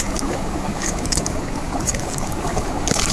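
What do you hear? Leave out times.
Scattered light clicks and scuffs of hands handling a small caught fish and fishing tackle on a pebble shore.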